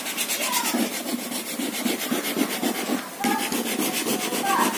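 Chalk rubbed quickly back and forth on a chalkboard, shading in squares of a drawn grid: a faint, scratchy rubbing with a short break about three seconds in.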